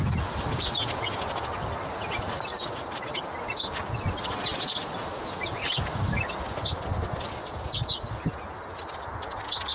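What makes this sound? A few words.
bird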